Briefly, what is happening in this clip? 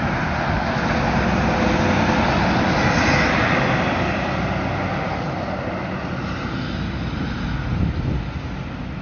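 Articulated city bus engine running amid street traffic noise, a steady rumble that swells and fades in long waves.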